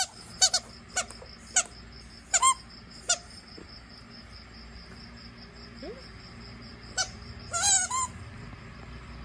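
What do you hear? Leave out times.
Squeaky ball toy squeaking as a Shiba Inu chews it.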